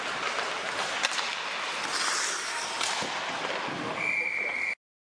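Ice hockey practice: skate blades scraping the ice and sticks and pucks clacking, with sharp knocks against the boards, echoing in a large rink hall. A steady high tone sounds briefly about three and a half seconds in, and the sound cuts off suddenly about four and a half seconds in.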